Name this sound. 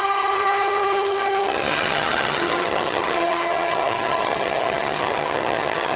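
train horn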